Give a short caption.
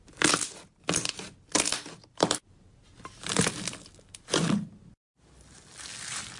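A thin plastic drink bottle being crushed and crumpled by hand.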